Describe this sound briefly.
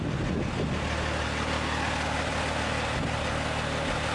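Diesel engine of a Bronto Skylift F32 HDT aerial platform fire truck running steadily at low revs as the heavy truck creeps slowly forward.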